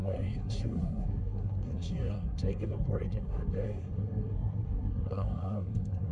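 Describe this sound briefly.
Steady low road and engine rumble inside a moving car's cabin, under a man talking.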